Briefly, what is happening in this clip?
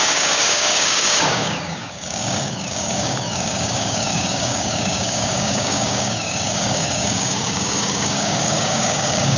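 Multi-engine modified pulling tractor with supercharged engines running hard under load.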